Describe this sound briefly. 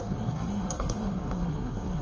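Computer mouse clicking: about ten short, sharp clicks at irregular intervals as mesh vertices are picked one by one, over a steady low electrical hum.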